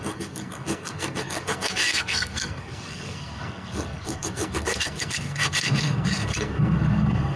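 Kitchen knife sawing through whole lemons on a steel plate, cutting them into quarters: quick rasping strokes through the rind, in two bursts.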